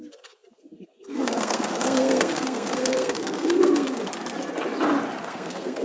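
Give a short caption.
Domestic pigeons cooing. A few soft, separate coos come first.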